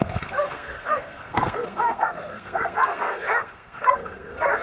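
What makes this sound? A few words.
dogs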